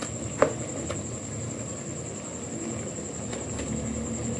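Fried eggplant slices dropping into a pan of simmering tomato-onion masala, with soft plops over a low steady bubbling and sizzle. One brief sharp tick stands out about half a second in.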